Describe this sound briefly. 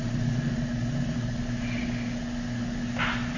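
Steady low hum of room background noise.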